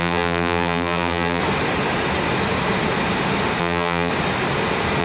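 Steady flight-deck noise inside an Airbus A319 holding on the runway before take-off: an even rush of air with a low hum from the idling engines and cabin air systems.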